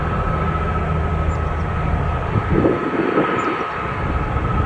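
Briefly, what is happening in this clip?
Airbus A350-900 jet engines (Rolls-Royce Trent XWB) at takeoff thrust during the takeoff roll: a steady high whine over a rumbling roar.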